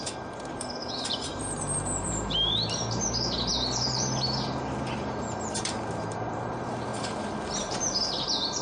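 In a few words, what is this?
songbird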